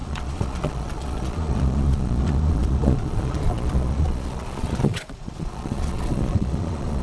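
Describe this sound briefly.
Car driving, heard from inside the cabin.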